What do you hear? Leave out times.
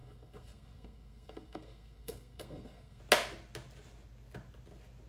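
Fingers picking and pulling at the taped flap of a cardboard toy box: scattered small taps and scrapes.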